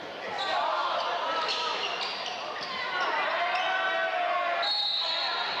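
Basketball game in a gymnasium: the ball bouncing and sneakers squeaking on the hardwood court over crowd chatter from the stands. A short, high, steady whistle sounds about four and a half seconds in.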